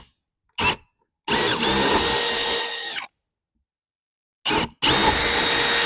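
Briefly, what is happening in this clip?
Cordless drill boring corner holes through the OSB sheathing into the polyurethane foam core of a structural insulated panel. It runs in several short bursts with pauses between.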